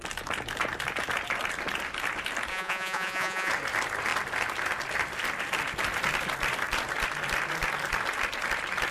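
Audience applauding, many hands clapping at once; it starts suddenly and holds steady.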